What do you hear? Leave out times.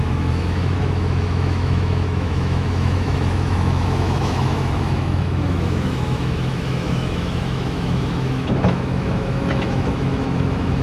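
Diesel engines of a Caterpillar 336E excavator and a Volvo A25C articulated dump truck running steadily as the excavator digs earth and loads the truck. A few sharp knocks and clanks of the bucket and dumped soil stand out.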